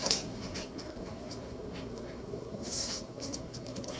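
A pug snuffling and nosing at the carpet: short scratchy sniffs and rustles, with a sharp click about a third of a second in and another flurry near the end.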